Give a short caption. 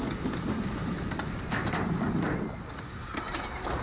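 Amusement park ride cars clattering and rattling along a track.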